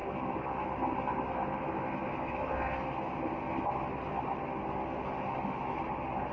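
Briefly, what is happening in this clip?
Hinoki woodworking machine running steadily.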